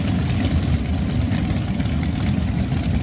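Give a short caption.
A pack of V-twin cruiser motorcycles running together in a steady low rumble.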